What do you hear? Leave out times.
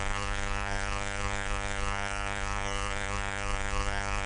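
Steady electrical mains hum and buzz from the stage sound system: a low drone with a dense stack of overtones that holds unchanged.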